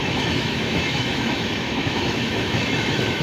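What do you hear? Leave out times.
Express train of red LHB passenger coaches running through the station at speed on the track beside the platform: a steady, loud rush of wheels on rail that continues without a break.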